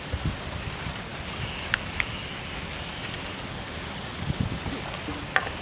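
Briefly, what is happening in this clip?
Steady outdoor hiss with a low wind rumble, broken by a few sharp clicks and soft knocks as a knife, limes and bowls are handled on a wooden cutting board.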